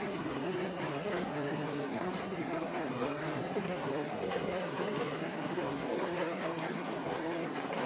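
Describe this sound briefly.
NYC subway train, an R160 M train, running through an elevated station with a steady loud rumble of wheels on the rails.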